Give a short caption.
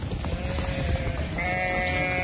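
A flock of sheep bleating.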